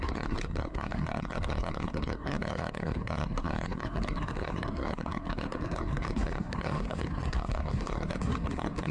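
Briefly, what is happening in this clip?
Wind buffeting the microphone of a bicycle-mounted camera while riding, with constant rattling and knocking as the camera and bike jolt over the path.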